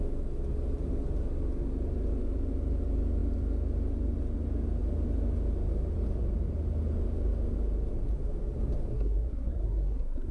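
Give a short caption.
Vehicle engine running steadily while driving, under a heavy, steady low rumble from wind and road on the onboard microphone. The engine's pitch wavers a little as the speed changes.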